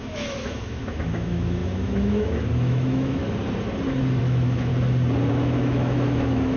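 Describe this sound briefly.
Garbage truck's engine heard from inside the cab, pulling away.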